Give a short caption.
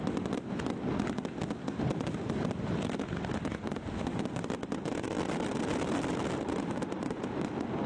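Aerial fireworks display going off in a dense, unbroken barrage.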